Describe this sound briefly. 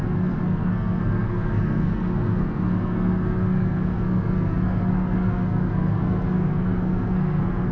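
JCB Fastrac 4220 tractor's diesel engine running steadily while the tractor pushes a front snow plow, heard from inside the cab, with a faint whine that drifts slightly in pitch.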